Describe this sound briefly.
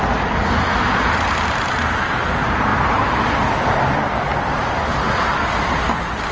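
BNSF freight train of flatcars loaded with military vehicles passing close by.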